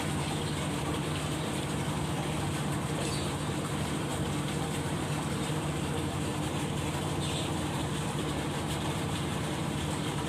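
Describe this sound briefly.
Steady low engine hum that keeps an even pitch and level throughout.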